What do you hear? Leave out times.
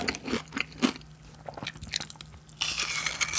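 Crisp nacho chips bitten and chewed close to the microphone: dense, sharp crunching.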